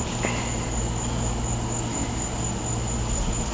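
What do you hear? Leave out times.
Insect chorus: a steady, high-pitched trill that carries on without a break, over a low steady rumble.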